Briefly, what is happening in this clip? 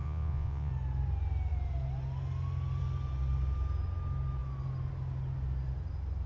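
A siren wailing slowly.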